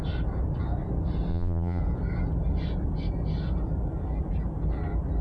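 Steady low rumble of road and engine noise inside a moving car's cabin, with faint, short, higher-pitched sounds coming and going over it.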